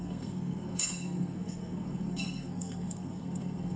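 A few light clinks of tableware, three short strikes about a second apart with the loudest about a second in, over a steady low hum.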